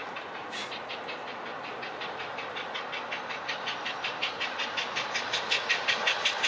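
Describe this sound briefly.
Steam locomotive working hard as it approaches.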